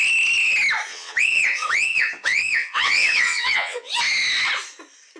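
Kids shrieking: one long high-pitched scream, then a run of short, rising-and-falling shrieks.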